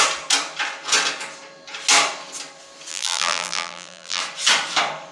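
Metal clicks and clunks of a Dell ReadyRails sliding server rail being slid and pushed against a threaded rack post: about a dozen sharp knocks at irregular intervals, the loudest about two and three seconds in. The rail does not latch into place because it is too short for the rack's depth.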